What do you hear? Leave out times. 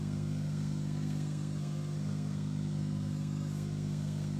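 Electric polishing motor running steadily with a constant low hum, its small buffing wheel spinning while a gold bangle is held against it for polishing.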